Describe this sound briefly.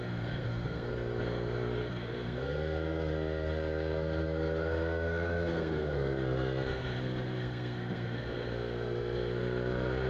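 Yamaha R15's single-cylinder engine through an aftermarket Akrapovic exhaust, cruising on the road.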